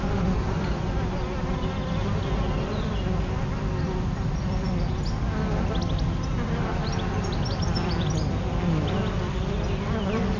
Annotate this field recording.
Entre deux ruches du rucher du jardin vagabond à Aix-les-bains les abeilles sont en pleine collecte et font d'incessants aller retour vers les fleurs, quelques oiseaux dans le bois voisin.